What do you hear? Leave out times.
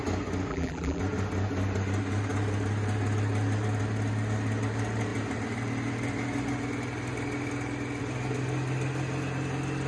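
Red 4.1 Limited Pro pulling tractor's engine running steadily, with a faint whine that climbs slowly in pitch.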